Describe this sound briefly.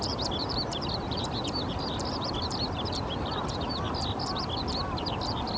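Eurasian skylark (Japanese subspecies, Alauda arvensis japonica) singing.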